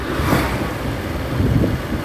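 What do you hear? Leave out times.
Motorcycle engine running steadily at low riding speed, with the noise of a busy street's traffic and passing scooters around it.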